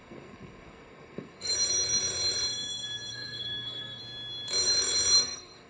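A phone ringing: two rings, the first starting about one and a half seconds in and trailing off, the second shorter, near the end.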